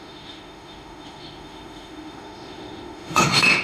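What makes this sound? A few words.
valve lapping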